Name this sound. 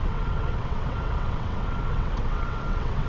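backup alarm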